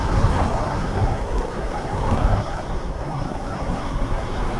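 Motorcycle riding along at speed: a steady rush of wind on the camera microphone over engine and tyre noise, easing a little about halfway through.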